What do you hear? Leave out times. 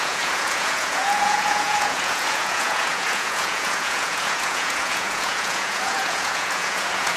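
Audience applauding, starting suddenly out of silence as a piece ends.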